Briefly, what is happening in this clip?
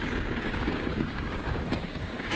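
Specialized Stumpjumper mountain bike riding a dirt jump trail: knobby tyres running over packed dirt, rocks and dry leaves, with wind buffeting the microphone. The noise swells and dips with speed and has occasional sharp knocks from bumps and landings.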